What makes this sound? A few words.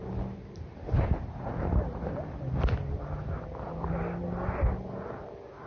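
knock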